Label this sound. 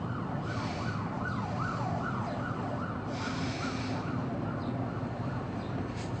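siren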